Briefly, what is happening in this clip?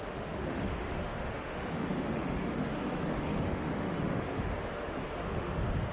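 Steady wind buffeting the microphone, over the continuous wash of ocean surf breaking on rocks.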